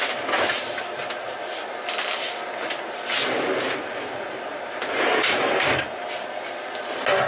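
Plywood kitchen drawer cabinet being handled and shifted into place, giving several sharp wooden knocks and bumps: one about half a second in, two close together around five and a half seconds in, and one more near the end.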